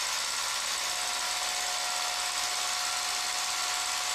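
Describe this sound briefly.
Home-movie film projector running steadily, its motor and film mechanism making a constant mechanical noise, with a faint whine that comes and goes.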